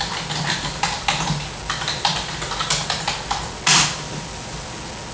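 Laptop keyboard being typed on in a quick, irregular run of key clicks for about four seconds, ending with one louder key strike.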